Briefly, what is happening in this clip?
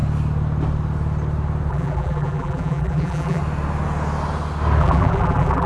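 A car engine idling steadily.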